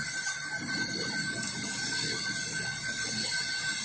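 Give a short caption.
CO2 laser marking machine running while engraving plywood: a steady high-pitched whine cuts in suddenly over a steady lower tone and low rumbling noise.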